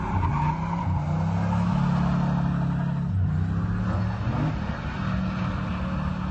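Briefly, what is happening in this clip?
A car's engine held at high revs while its tires squeal and spin, doing donuts in a takeover. The engine note steps up and down several times.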